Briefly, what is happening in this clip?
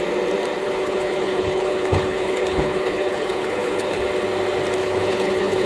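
HO-gauge model train with an EF64 electric locomotive and 115-series cars running on the track.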